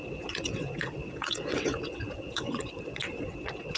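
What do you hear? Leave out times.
Close-miked mouth sounds of a person chewing and eating rice with puti fish curry: wet smacks and small clicks at an irregular pace.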